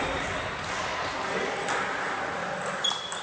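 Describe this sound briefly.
Table tennis balls clicking against tables and bats, over a steady murmur of voices in a large hall.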